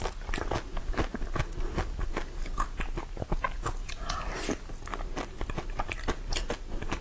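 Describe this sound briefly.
Close-miked biting and chewing of a green-skinned, yellow-fleshed fruit: many sharp crunching bites and chews coming in quick, irregular runs.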